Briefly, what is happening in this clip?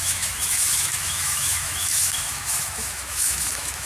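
Footsteps swishing through grass and leaf litter on a woodland path, while a bird calls a few times in short series of evenly repeated high notes.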